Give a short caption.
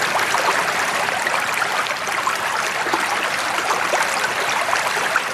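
Steady splashing of a sheet-waterfall spillway pouring into a koi pond.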